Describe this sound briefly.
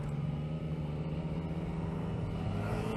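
Yamaha MT sport motorcycle engine accelerating through the gears, its note rising in pulls with drops at each shift.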